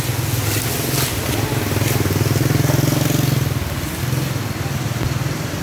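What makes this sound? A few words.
vehicle engine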